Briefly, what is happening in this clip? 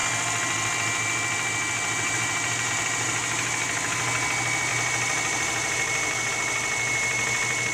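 A few short beeps.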